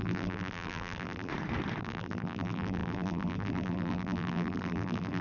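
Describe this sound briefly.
Aerial fireworks display bursting without a break: a dense, rapid barrage of overlapping bangs and crackles at an even, loud level.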